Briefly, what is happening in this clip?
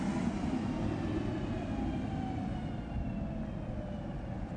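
Newag Impuls 31WE electric multiple unit running in along the platform and slowing: a growing rumble of wheels and cars, with several whining tones from the electric traction drive falling in pitch as the train decelerates.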